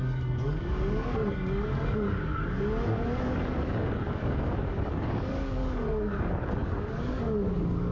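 Turbo Ford AU Falcon drift car's engine heard from inside the cabin, revving up and down again and again as the car is drifted, with tyre noise underneath. It settles back to a steady drone near the end.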